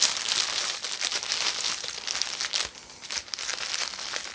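Clear plastic wrapping around a potted cactus crinkling as it is turned and handled, a dense run of small crackles with a short pause about three seconds in.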